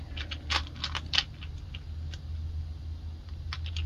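Small metallic clicks and taps of tools and parts on an outboard carburetor being reassembled, about ten quick ones in the first second and a half, a few scattered after, and a short cluster near the end, over a steady low hum.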